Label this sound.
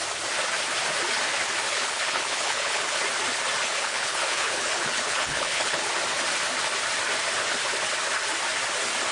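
stream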